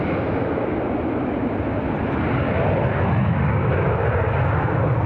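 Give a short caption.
Jet noise from a Blackburn Buccaneer's two Rolls-Royce Spey turbofans in flight.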